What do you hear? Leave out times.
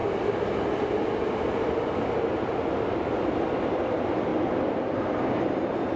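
Hankyu 5300 series resistance-control electric train pulling away and accelerating, its traction motor whine rising steadily in pitch over the wheel and rail noise.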